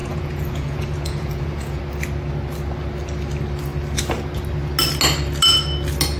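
A ceramic plate clinking and rattling on the table as a monkey paws at fruit pieces on it: several sharp, ringing clinks in the last two seconds, over a steady low hum.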